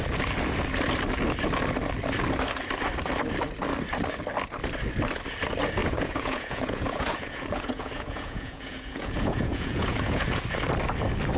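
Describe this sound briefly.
Wind rushing over the microphone mixed with mountain bike tyres rolling over a rocky dirt trail, with the bike clattering over bumps.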